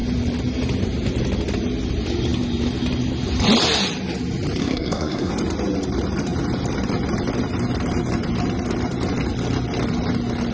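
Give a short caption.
Motor vehicle engines running: a steady low drone with a few brief louder surges.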